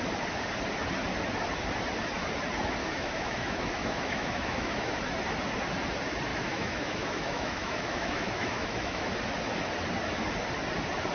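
Steady rushing of a stream's running water: an even, unbroken noise.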